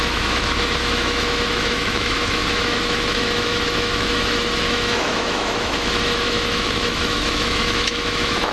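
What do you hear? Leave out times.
Cockpit noise of a Robin DR400's piston engine and propeller running at low power while lining up on the runway: a steady drone with a thin steady whine over it.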